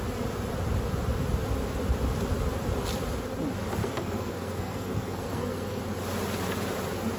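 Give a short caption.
Honey bees buzzing around an open hive: the steady drone of many wingbeats from a mass of bees in the air and on the frames.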